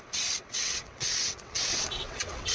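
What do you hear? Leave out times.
Hands unpacking a couriered electric-auto charger and opening its casing.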